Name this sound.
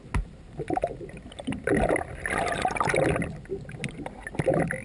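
water sloshing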